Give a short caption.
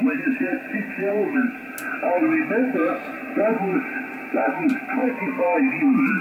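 Single-sideband voice from an amateur station on the 10 m band, heard through the transceiver's speaker: continuous speech, narrow and telephone-like with nothing above the speech range, over a light hiss.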